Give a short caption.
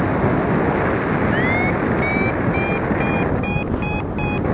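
Steady wind rush over the microphone of a paraglider in flight, with a variometer beeping in spells of quick, even beeps, each spell opening with a short rising chirp. That is the vario's climb tone, the sign that the glider is in rising air.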